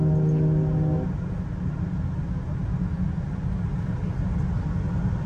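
A large ferry's ship horn sounding one long, steady blast that cuts off suddenly about a second in, followed by a steady low rumble.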